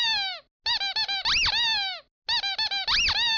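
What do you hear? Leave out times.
Rubber balloon squeaking, looped as a ringtone.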